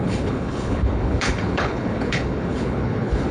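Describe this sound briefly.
Sharp plastic clicks and knocks as the opened indoor unit of a split air conditioner is handled.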